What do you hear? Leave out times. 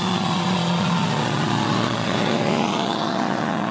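Pickup truck's engine revving hard and held high during a burnout. The rear tyres spin and squeal on pavement, both wheels driven together by a welded rear differential.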